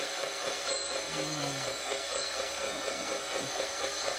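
DXR2 1/14-scale RC hydraulic dozer running with its hydraulics working as the blade is moved by remote: a steady mechanical hum from the hydraulic pump and drive.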